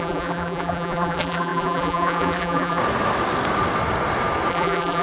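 Apollo Go dual-motor electric scooter riding over pavement: wind rush on the microphone and tyre rumble, with a thin steady motor whine coming in about one and a half seconds in as the scooter speeds up.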